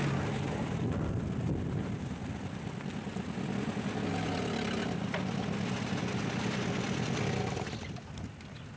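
A motor vehicle engine running close by, a steady noisy rumble that fades out about eight seconds in.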